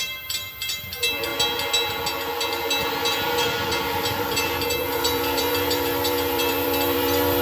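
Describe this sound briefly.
Level-crossing warning bell dinging fast and steadily, with low rumbling that comes and goes, as a diesel passenger locomotive approaches.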